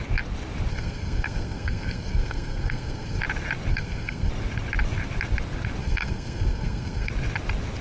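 Horse walking under a rider, with light clinks from its bit and bridle at irregular moments, about a dozen, over a low rumble of movement.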